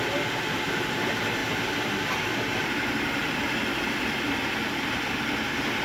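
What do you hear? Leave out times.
Rice mill machinery running: a steady mechanical drone from the motors and milling machines.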